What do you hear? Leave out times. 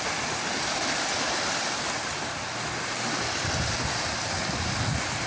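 Small waves washing on a bay shore as a steady hiss, with wind on the microphone.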